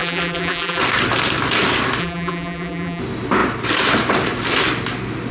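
Plastic bag of shredded cheese crinkling in several short bursts as it is shaken and handled over a plate of tacos.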